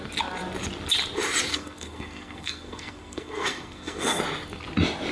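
A person slurping ramen noodles from chopsticks and chewing: several short slurps and mouth noises.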